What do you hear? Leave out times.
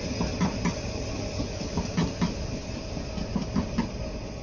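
A train passing, its wheels clicking in quick pairs and groups over rail joints, over a steady rumble and whine.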